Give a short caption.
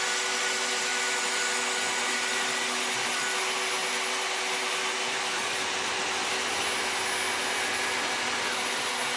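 Router spindle of a homemade CNC machine running steadily while its bit mills into a wood-veneered board: a continuous high whine mixed with the hiss of wood being cut.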